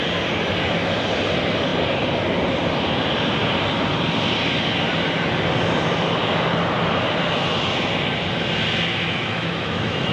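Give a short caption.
Jet airliner engines running as an aircraft taxis: a steady rush with a faint whine.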